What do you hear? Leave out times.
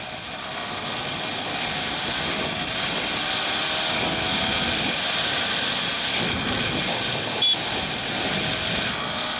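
Wind rushing over the camera microphone on a moving sport motorcycle, with the engine's note climbing again and again as it is revved through the gears.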